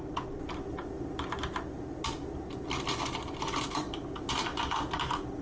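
Typing on a computer keyboard in short bursts of rapid keystrokes with brief pauses between them, as in typing a search.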